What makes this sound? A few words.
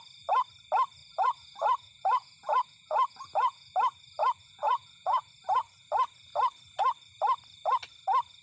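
waterhen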